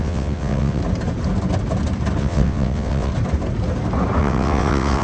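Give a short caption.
Soft-touch automatic car wash heard from inside the car: water spray and cloth brushes scrubbing the body and glass over a steady low rumble.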